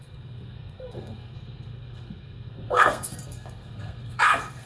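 Small dogs at play: one gives two short, sharp barks, about a second and a half apart, in the second half.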